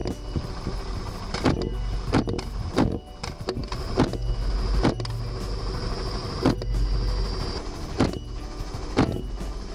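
Helicopter engine and rotor running with a steady drone, broken by about nine sharp cracks at uneven intervals a second or so apart: rifle shots fired from the helicopter at hogs.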